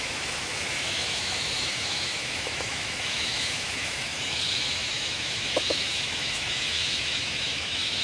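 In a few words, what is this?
chicken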